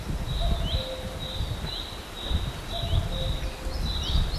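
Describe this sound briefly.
Outdoor ambience.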